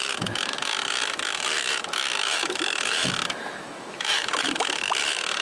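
Conventional fishing reel being cranked, its gears running steadily as line is wound in against a hooked yellowtail amberjack. The winding stops briefly about three and a half seconds in, then starts again.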